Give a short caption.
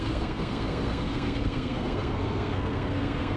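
Wind rushing over the microphone of a moving motorcycle, with the engine running underneath at cruising speed.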